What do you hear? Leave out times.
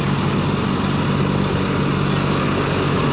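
Tractor-driven grain thresher running steadily while threshing wheat and barley.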